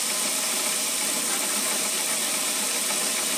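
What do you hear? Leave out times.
Milling machine spindle running steadily while a drill bit is fed into an aluminum part and withdrawn.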